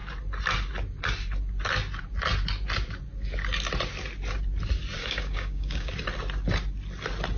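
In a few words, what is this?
slime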